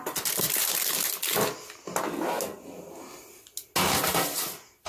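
Clear plastic packaging crinkling and crackling as it is handled and pulled out of the box, in uneven bursts, with the loudest burst about four seconds in.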